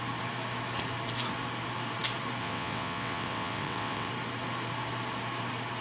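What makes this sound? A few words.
soldering gun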